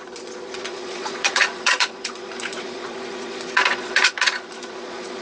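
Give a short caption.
Cosmetic powder jars being set down into a clear acrylic drawer organizer: several bursts of light clacks and clinks as the jars knock against the acrylic and each other, over a faint steady hum.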